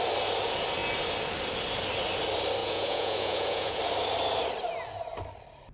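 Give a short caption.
Mitre saw running and cutting through a plastic propeller hub.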